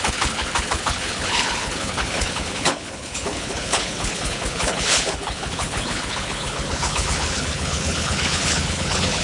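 Three-wheeled công nông truck's single-cylinder diesel engine chugging as the truck drives up the alley, a fast even beat of exhaust pulses that turns into a steadier, heavier drone about two-thirds of the way in.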